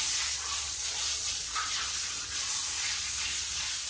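Hand-held shower head on a hose spraying water over a Rottweiler puppy's legs and body: a steady hiss of water, wetting the dog from the legs up. A low steady hum runs underneath.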